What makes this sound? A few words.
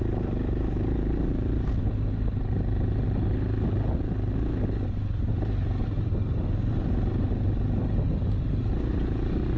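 motorcycle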